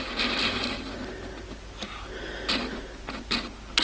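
Light rubs and taps of a cardboard model-kit box being turned and handled, a few short scuffs with a louder one near the end.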